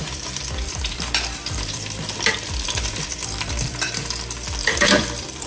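Food frying in a pan, sizzling and crackling steadily, with a few sharp clicks, the loudest about five seconds in.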